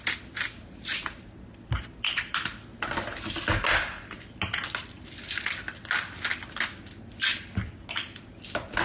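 Hand-twisted salt and pepper grinders crunching out seasoning in a quick, uneven run of short grating strokes that stops about a second before the end.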